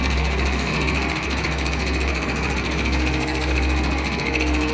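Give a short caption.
Doosan wheeled excavator's diesel engine running steadily as the machine works, a constant low drone.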